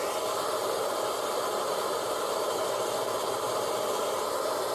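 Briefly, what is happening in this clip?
Handheld trigger-start torch (Bernzomatic TS8000) burning with a steady hiss as it heats the unibody frame rail during a frame-straightening pull.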